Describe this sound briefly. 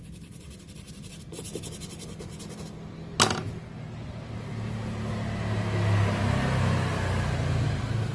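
A small brush scrubbing the tongue of a white football boot.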